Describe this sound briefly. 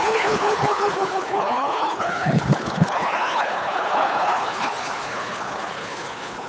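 Baseball-stadium crowd noise and shouting voices played backwards, so that no words can be made out. A couple of sharp knocks stand out.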